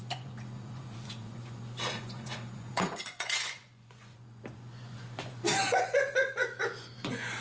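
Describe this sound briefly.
A metal spoon clinking and knocking against a jar in a few separate strikes.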